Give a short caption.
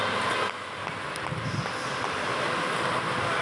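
Ice skate blades scraping and gliding over rink ice, a steady gritty rasp with a few sharp clicks of blades striking the ice.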